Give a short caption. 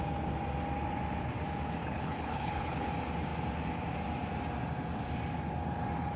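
Combine harvester running steadily while cutting paddy, with a constant whine over the engine noise.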